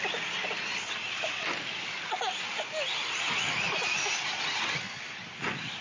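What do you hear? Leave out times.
Electric 4WD RC short-course trucks running on a dirt track, their motors whining high and rising and falling in pitch as they accelerate and brake.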